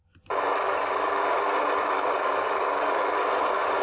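The engine of a grass-cutting machine running steadily, cutting in abruptly about half a second in.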